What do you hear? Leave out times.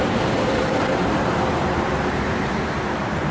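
Road traffic on a multi-lane road: a steady rush of tyres and engines that swells as vehicles pass.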